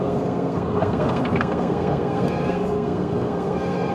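JR 211 series electric train running, heard from inside the car: a steady rumble of wheels on rail under a constant hum, with a short cluster of rail-joint clicks about one and a half seconds in and two brief high-pitched squeals later on.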